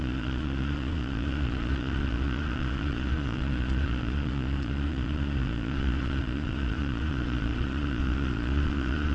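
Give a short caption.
A motor or engine running steadily at a constant speed, with a low drone that barely changes in pitch.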